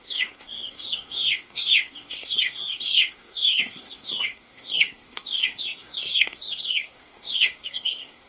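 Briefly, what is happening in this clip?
A brood of young chicks and ducklings peeping without pause.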